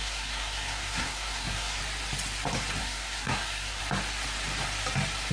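Onions and mushrooms sizzling faintly in a stainless steel frying pan while a plastic spatula stirs them, knocking and scraping against the pan about seven times at uneven intervals from about a second in.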